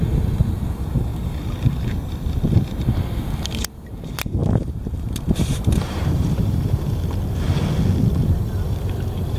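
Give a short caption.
Wind rumbling on the microphone of a small camera on a kayak out on choppy sea, with a few small knocks.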